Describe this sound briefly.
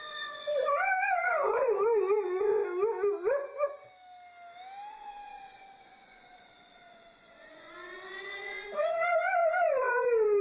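American Staffordshire Terrier howling in imitation of a siren, in two long wavering howls.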